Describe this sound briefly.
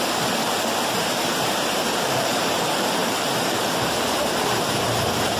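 Waterfall and stream rushing steadily.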